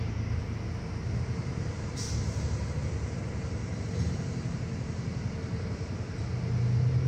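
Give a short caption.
Interior ride noise of a 2022 New Flyer Xcelsior XD40 diesel city bus under way.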